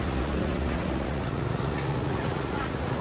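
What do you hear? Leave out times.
Steady engine and road noise of a moving motor vehicle.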